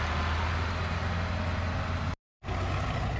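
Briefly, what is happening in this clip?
Tractor engines running.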